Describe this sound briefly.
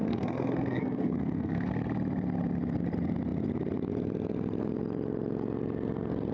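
Engines of racing ride-on lawn mowers running.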